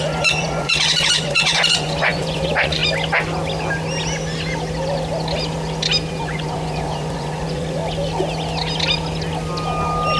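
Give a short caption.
Egyptian goose honking.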